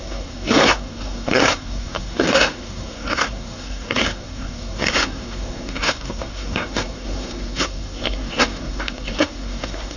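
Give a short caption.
Cucumber being bitten and chewed close to the microphone.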